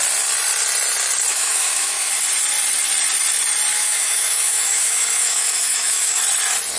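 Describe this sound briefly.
PROSTORMER 21V cordless reciprocating saw running under load, its blade sawing through wood in a loud, steady noise.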